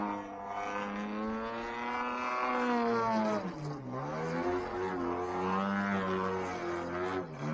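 DA-120 twin-cylinder two-stroke gasoline engine, swinging a Mejzlik 28×10 carbon propeller, running in flight on a 104-inch Extreme Flight Laser aerobatic RC plane. Its note dips and rises several times as the plane manoeuvres. It runs clean and strong on hand-set needles, its earlier engine trouble cleared.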